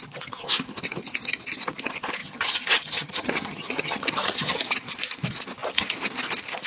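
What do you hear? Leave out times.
Close-miked chewing and mouth sounds of a person eating fried, noodle-wrapped bread, with many small irregular crackly clicks.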